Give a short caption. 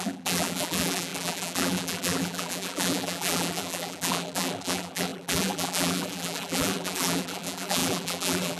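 A group drumming on galvanized metal trash cans and their lids with sticks, a fast, dense rhythm of metallic hits.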